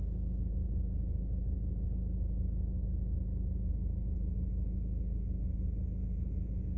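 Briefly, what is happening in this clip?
Steady low rumble and hum of a car heard from inside its cabin, the engine idling while the car stands still.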